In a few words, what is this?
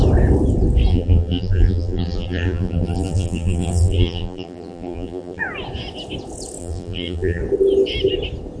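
bird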